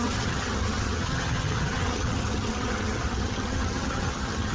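Honeybees humming steadily around an opened hive, with a few faint low thumps.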